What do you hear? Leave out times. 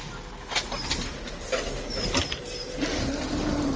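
Side-loading garbage truck working at the curb.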